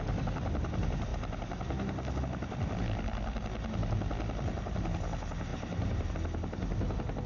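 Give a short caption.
Huey-type military helicopter hovering low with a load line slung beneath it: the steady beat of the rotor under a constant high turbine whine.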